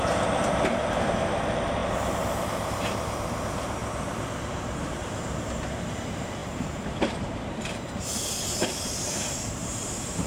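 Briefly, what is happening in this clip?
Coaches of a CrossCountry HST rolling past as the train pulls away.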